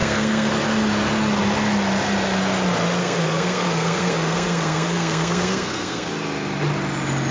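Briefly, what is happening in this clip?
John Deere 4255 hot farm tractor's diesel engine running flat out as it pulls a weight-transfer sled, its pitch wavering as it works under the load.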